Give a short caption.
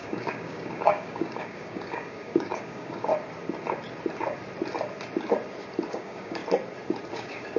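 A golden retriever eating cereal from a bowl.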